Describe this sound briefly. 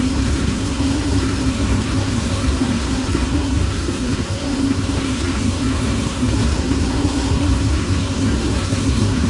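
Cobbler's shoe-finishing machine running steadily, its motor and sanding drums giving an even whir, as a shoe's heel and leather sole edge are sanded against the spinning drum.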